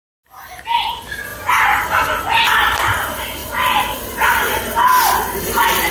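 Neighbours shouting in a heated argument, in irregular loud bursts of raised voices starting about half a second in.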